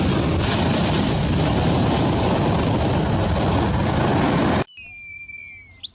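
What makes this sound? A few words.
dolphin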